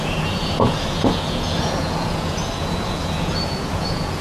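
Two small sharp clicks about half a second apart, about a second in, from handling small metal fishing tackle (hooks, split rings and pliers) at a worktable. Faint high chirps run underneath.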